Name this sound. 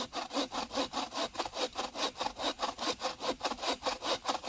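hand saw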